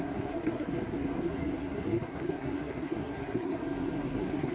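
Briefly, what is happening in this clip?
Double-decker bus standing at the kerb with its engine idling: a steady drone that holds level throughout, with a faint high whine above it.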